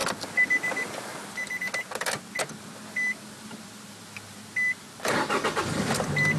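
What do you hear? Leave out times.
Ignition key clicking in the switch of a 2006 Nissan X-Trail while a dashboard chime beeps at short intervals.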